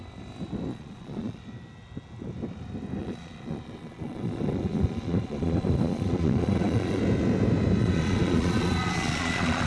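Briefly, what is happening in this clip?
Electric Henseleit TDR model helicopter with a Kontronik Pyro 700 motor and 710 mm carbon blades.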